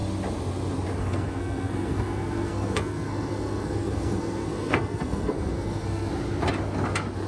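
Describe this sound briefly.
A motor running steadily with a low, even hum, with several short sharp clicks scattered through.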